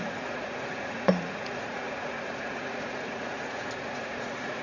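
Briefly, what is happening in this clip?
Small metallic clicks and rattles as a microphone plug and its cord are handled and connected to a radio.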